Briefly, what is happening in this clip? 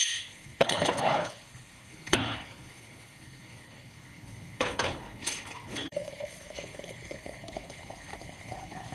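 Tea things being handled: an enamel kettle lid, a porcelain teapot and glass tea glasses knocking and clinking against each other and the counter in scattered bursts.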